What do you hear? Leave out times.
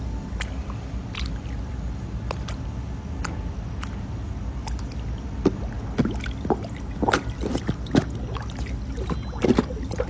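Koi splashing and gulping at the pond surface as they crowd in to feed from a hand.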